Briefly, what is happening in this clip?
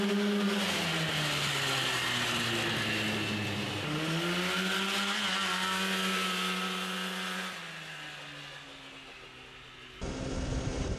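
Snowmobile engine in a small go kart, revving up and dropping back again and again as the kart is driven, its pitch rising and falling with the throttle.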